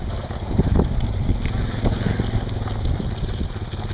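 Quad ATV towing a homemade wheeled bench cart along pavement: engine running under rumbling, irregular knocks from the cart's frame and wheels, with wind buffeting the microphone.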